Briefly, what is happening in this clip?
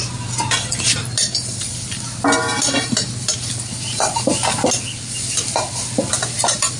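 Metal spatula scraping and clinking in a dry aluminium kadai as whole dried red chillies are stirred in it.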